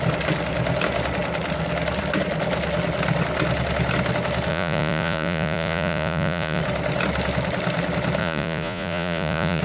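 Brother Pacesetter ZZ2-B702F electric sewing machine running steadily, stitching a decorative pattern through denim. There is a continuous motor hum, with sharp clicks about once a second.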